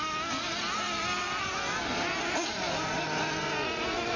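Several 1/8-scale nitro RC off-road buggies racing, their small two-stroke glow engines revving up and down as they take the corners. The overlapping high-pitched whines waver throughout, and one rises near the end.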